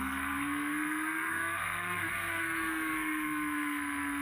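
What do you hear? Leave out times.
Onboard sound of a sports bike's inline-four engine at speed on track.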